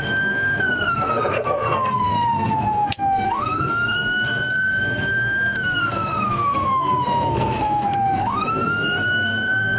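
Police car siren in wail mode, rising quickly then falling slowly, about one cycle every five seconds, over steady road and engine noise. A brief click and dropout comes about three seconds in.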